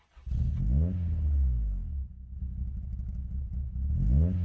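Car engine revving, loud, with two sharp rev blips, about a second in and again near the end, and a deep running exhaust note between them.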